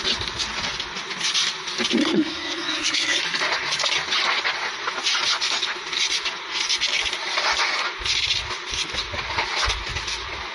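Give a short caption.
Vegetable preparation: napa cabbage leaves torn apart and handled with crisp crackles and scrapes.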